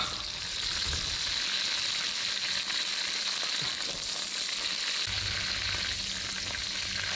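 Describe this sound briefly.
Baby octopus sizzling and frying in a steel wok with a steady hiss, stirred now and then with a bamboo spatula that gives a few brief scrapes and knocks.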